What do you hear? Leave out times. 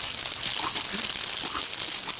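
Garden hose jet hissing and spattering on paving stones while a yellow Labrador snaps and laps at the water, with many wet clicks and splashes.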